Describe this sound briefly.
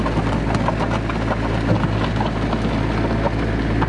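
RK 24 subcompact tractor's three-cylinder diesel engine running steadily as it grades dirt with its loader bucket.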